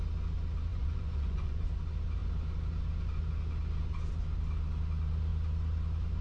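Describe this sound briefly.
Land Rover Defender 110's V8 engine heard from inside the cab while driving, a loud, steady drone.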